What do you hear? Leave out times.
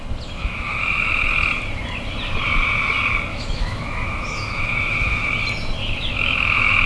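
A chorus of animal calls, most likely frogs.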